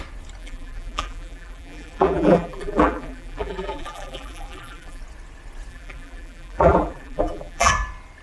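Kitchen handling sounds: a plastic blender chopper bowl is loaded with raw turkey pieces and its parts are handled, giving a few scattered knocks and clunks in two clusters. The last one, near the end, rings briefly like metal.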